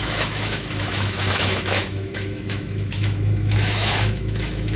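Paper crinkling and rustling as nuts are tipped off a paper sheet into a saucepan, loudest about two and four seconds in, over a steady low hum.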